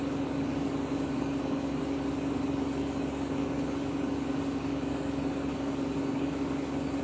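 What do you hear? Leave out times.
Candy front-loading washing machine on a high-speed 1600 rpm spin with two bathrobes in the drum.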